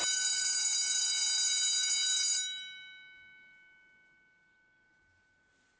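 Electric school bell ringing loudly, cutting off about two seconds in and then dying away.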